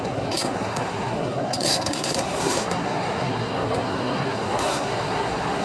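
Steady rushing of a waterfall running high with snowmelt. Over it come short metallic clinks of via ferrata carabiners against the steel safety cable: once about half a second in, a cluster around two seconds in, and once more near five seconds.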